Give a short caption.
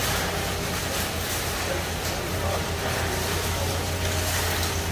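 Concrete boom pump truck running at a steady low drone as it pushes concrete through the line, with scattered knocks and clacks from the pumping.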